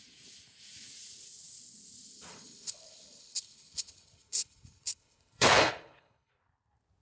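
A wood firecracker's lit fuse hissing steadily, fading over the first five seconds, then one loud bang as the firecracker explodes.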